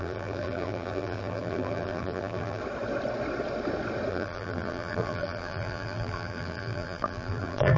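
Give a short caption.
Underwater sound picked up through a waterproof camera housing in a salmon pool: a steady murmur of water with a faint hum.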